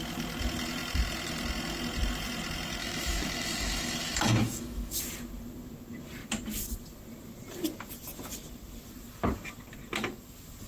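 Yamaha KX-380 cassette deck's tape transport whirring as it rewinds, ending in a sharp clunk as the mechanism stops about four seconds in. Then a few faint separate clicks of its front-panel buttons being pressed.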